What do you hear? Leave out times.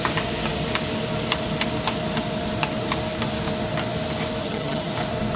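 Ground chicken frying in a skillet over a gas burner, a steady sizzle, while a metal spoon stirs it with irregular scrapes and clicks against the pan. A steady hum runs underneath.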